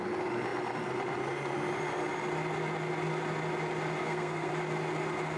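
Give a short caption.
Vitamix high-speed blender running steadily, blending soaked dates with soy milk until smooth.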